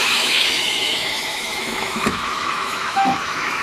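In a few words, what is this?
heating pack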